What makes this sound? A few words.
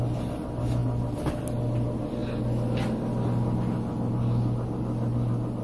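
hum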